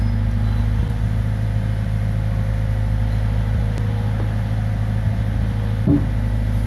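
Komatsu PC45 mini excavator's diesel engine running steadily as it lowers a slung concrete U-drain section into a trench. A single sharp knock about six seconds in as the concrete section bumps against the ground or the neighbouring sections.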